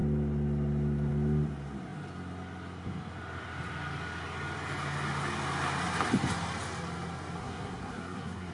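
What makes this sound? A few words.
car engine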